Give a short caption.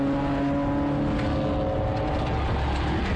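Race car engine at speed, heard from inside the open, caged cockpit with heavy wind noise. The engine holds a steady note.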